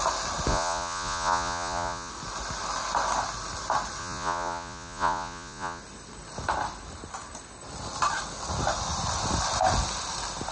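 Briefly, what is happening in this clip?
Chopped vegetables sizzling in a metal frying pan on a gas burner, with a metal spoon clinking and scraping irregularly against the pan and cutting board as the pieces are pushed in and stirred.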